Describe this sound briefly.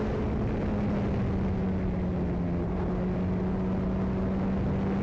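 Onboard sound of a Formula Ford's Ford Kent 1600 crossflow four-cylinder engine running hard at racing speed, very loud.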